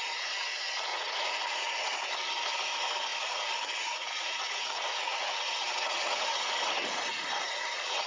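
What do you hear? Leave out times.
A road bike's freewheel hub buzzing steadily while coasting fast down a dirt trail, mixed with tyre noise on the dirt.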